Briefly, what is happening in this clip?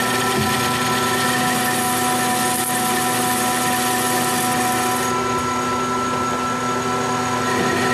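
Metal lathe running at around 440 RPM, turning a cold-rolled steel bar with a carbide-insert tool: a steady motor-and-gear whine under the noise of the cut.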